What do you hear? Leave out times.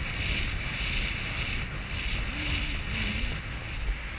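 Steady rushing wind noise on a helmet-mounted action camera, carried by a horse galloping on a sandy beach, with brief faint voice-like sounds now and then.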